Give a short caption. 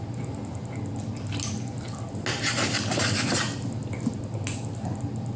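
Knife and fork cutting chicken on a plate: faint scraping and light clicks of the cutlery against the plate.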